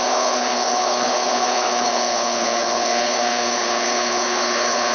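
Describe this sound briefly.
Allis-Chalmers 410 garden tractor engine running steadily while driving its rear rototiller, its pitch sagging briefly a few times.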